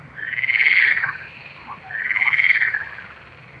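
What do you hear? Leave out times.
A frog croaking.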